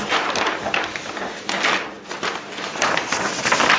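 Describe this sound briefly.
A large paper drawing sheet being handled and folded, rustling and crinkling in uneven bursts.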